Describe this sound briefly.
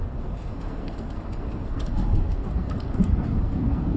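Wood fire burning in a fireplace.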